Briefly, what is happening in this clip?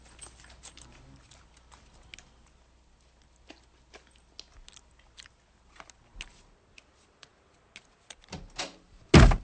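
Scattered faint clicks and ticks.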